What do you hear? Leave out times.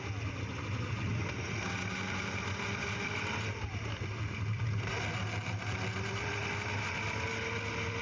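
Electric drive motor and drivetrain of a Power Racing Series kart (a rebuilt Power Wheels ride-on) running at speed. Its whine climbs in pitch several times as it accelerates out of turns and drops as it slows, over a steady low hum.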